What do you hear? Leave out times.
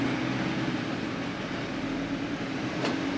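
Mercedes-Benz Sprinter motorhome driving: steady engine and road noise with a constant low hum.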